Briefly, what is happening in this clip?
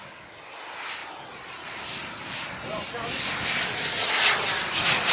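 The twin JetCat P200 turbojets of a Colomban Cri-Cri jet flying past.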